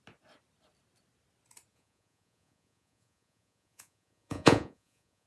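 Sparse light clicks and handling noises from hands working with craft materials, ribbon and scissors among them. One louder short sound comes near the end.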